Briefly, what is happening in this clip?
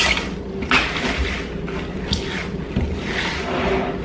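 Plastic cling wrap being pulled off its roll, torn and crinkled as it is stretched and pressed down over a glass mixing bowl, giving many irregular crackles with light knocks against the bowl.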